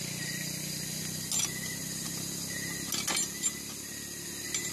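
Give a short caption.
Metal wrench working on the spark plug of a Rusi 110 motorcycle engine.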